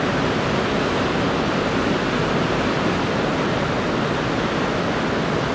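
Steady, even wash of ocean surf breaking along the point.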